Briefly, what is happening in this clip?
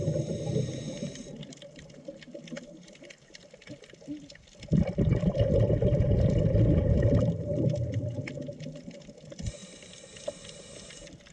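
Scuba diver breathing through a regulator underwater.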